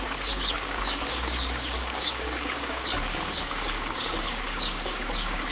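Water running and splashing as an elephant wades through a river, with a bird calling over it: a short, high, falling note repeated about three times every two seconds.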